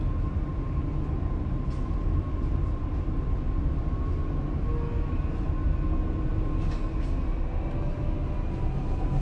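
Dubai Metro train running at speed, heard from inside the car: a steady rumble of wheels on rail with a thin steady motor whine above it, and a couple of faint ticks.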